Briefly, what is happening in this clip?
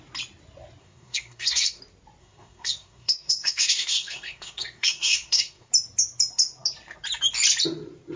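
Lovebird chirping.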